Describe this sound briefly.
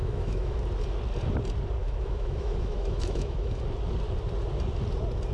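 Steady wind noise buffeting the microphone of a GoPro on a moving bicycle, mixed with the low rumble of the ride over the road.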